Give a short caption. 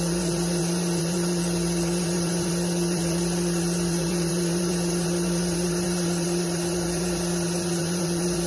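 Electric cream separator running steadily while separating milk, its motor giving a constant, even hum.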